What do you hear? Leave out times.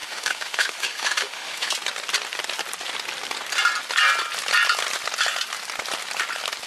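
Steady rain pattering on a tent, with light metallic clinks and rattles as a thin folding metal fire box and a perforated grill plate are handled.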